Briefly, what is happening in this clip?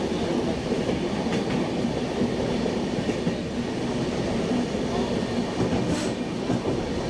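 A moving train running steadily, its wheels rumbling on the rails.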